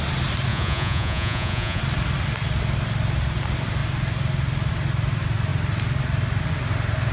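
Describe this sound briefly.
Steady low rumble of outdoor background noise.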